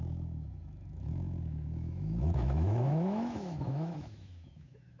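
Dodge Viper's V10 running, then revving up and back down over about two seconds as the rear tyres spin and smoke, with a loud rushing hiss from the wheelspin. The engine drops back to a quieter run near the end.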